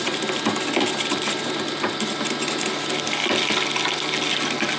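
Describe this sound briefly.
A balloon whisk stirring a thin chocolate pudding mixture of milk, flour, sugar and cocoa in a pot on the heat: a steady wet swishing with small clicks of the wires against the pot, kept up until the mixture boils.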